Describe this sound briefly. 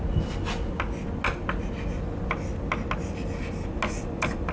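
Chalk writing on a chalkboard: irregular taps and short scratches of the chalk as words are written, over a faint steady hum.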